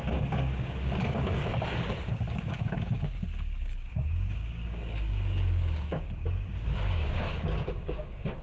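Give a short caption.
Tipper truck dumping a load of bricks: the bricks clatter and tumble out of the raised body in several bursts, over the truck's running engine.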